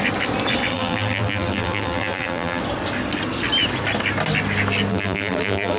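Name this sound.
ducks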